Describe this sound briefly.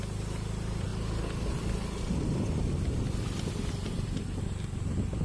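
Motorcycle engine running steadily under way on a rough dirt track, with a low, pulsing exhaust note.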